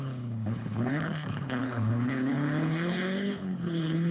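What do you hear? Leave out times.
Rally hatchback engines revving hard and changing gear as the cars pass at speed.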